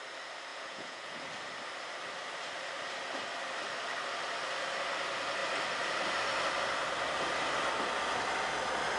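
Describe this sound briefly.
Diesel railcars idling with a steady low engine hum at the platform.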